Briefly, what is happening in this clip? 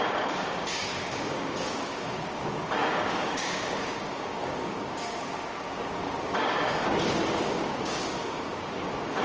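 Robot MIG welding.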